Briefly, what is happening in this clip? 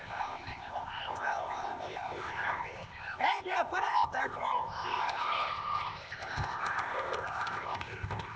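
Many overlapping voices of people at a youth soccer game talking and calling out at once, none clearly in front.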